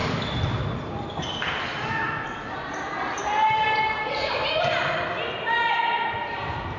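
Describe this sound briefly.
Volleyball rally in a reverberant sports hall: players and spectators shouting and calling, with sharp thuds of the ball being struck and hitting the court floor.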